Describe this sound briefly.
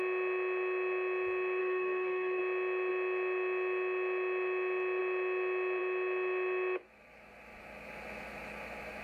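Radio scanner's speaker playing county pager test tones. A steady tone cuts off into static hiss.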